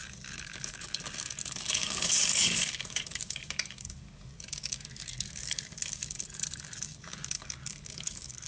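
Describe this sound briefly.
Snap-off utility knife blade scoring a crosshatch grid into bars of soap, a dense crisp scraping and crackling as tiny soap cubes break away.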